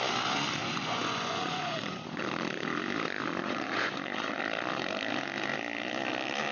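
Dirt bike engines revving up and down, their pitch rising and falling, with an abrupt change in the sound about two seconds in.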